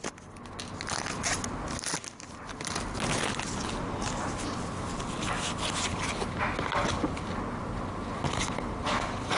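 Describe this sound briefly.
Pokémon trading cards being handled and flipped through: scattered sharp clicks and card slaps.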